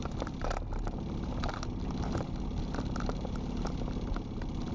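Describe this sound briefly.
Boeing 737 running along the runway, heard from inside the cockpit: a steady loud rush of engine and airflow noise broken by frequent short knocks.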